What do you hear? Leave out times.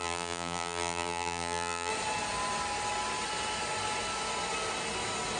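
Carpet steam-cleaning extractor's vacuum running steadily through a VANTOOL wand as it is drawn across wall-to-wall carpet, sucking up the water. It is a steady rushing noise with a few faint whistling tones in it.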